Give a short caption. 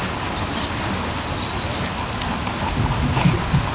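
Horse's hoofbeats on dirt arena footing: soft, dull thuds at an uneven rhythm, over a steady background hiss.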